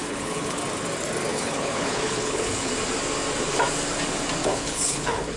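Steady rumble and hum of an ED4M electric multiple-unit train standing at the platform, with a few short knocks in the second half as someone steps aboard through its door.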